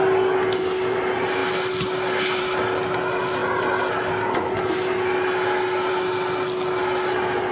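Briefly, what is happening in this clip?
Vacuum cleaner running steadily with a constant whine, sucking soot and debris out of a gas-fired steam boiler's combustion chamber with the burners removed.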